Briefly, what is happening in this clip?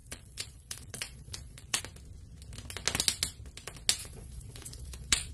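Wood fire burning in a stone hearth, crackling with irregular sharp pops over a low rumble of the flames.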